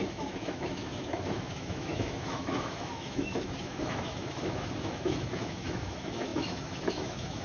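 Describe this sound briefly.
Steam-hauled passenger train running on the rails, with the rumble and clatter of the cars.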